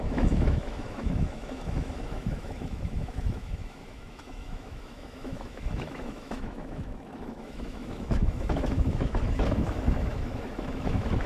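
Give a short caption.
Mountain bike riding fast over rocky trail: wind buffeting the microphone, with the tyres rumbling and the bike rattling and knocking over rock.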